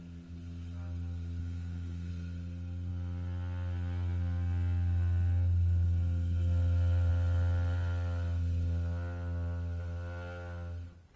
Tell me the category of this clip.
Sound effects > Objects / House appliances